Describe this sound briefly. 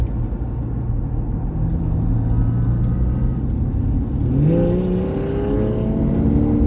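Porsche engine and road noise heard inside the cabin at a steady, easy pace.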